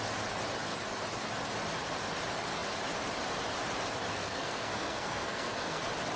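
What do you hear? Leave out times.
Heavy rain pouring steadily on palm foliage, an even, dense hiss with no thunder or other breaks.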